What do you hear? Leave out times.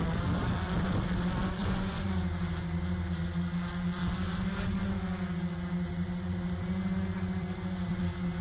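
Walkera QR X350 quadcopter's brushless motors and propellers buzzing in flight, picked up close by a camera mounted on the frame. The pitch wavers up and down as the throttle changes.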